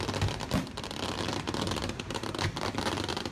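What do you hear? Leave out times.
Fireworks bursting.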